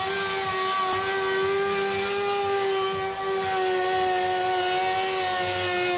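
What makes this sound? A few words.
motorcycle engine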